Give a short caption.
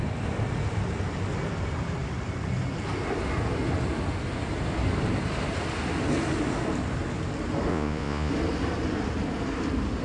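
Sea surf washing and breaking over rocks at the shoreline, a steady rush, with wind buffeting the microphone.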